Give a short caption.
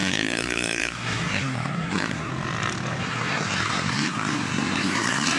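Motocross bike engines racing, their pitch climbing and dropping over and over as the riders rev up, shift gears and back off.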